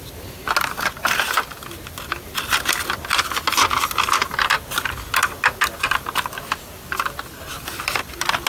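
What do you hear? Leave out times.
Irregular clicks, taps and light rattles of hard plastic as a toy McLaren model car is handled and turned over in the hands and its doors are swung open.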